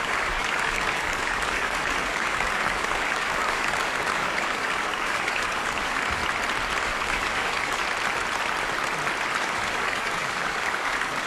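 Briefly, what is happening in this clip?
Large concert-hall audience applauding: many hands clapping in a steady, dense ovation.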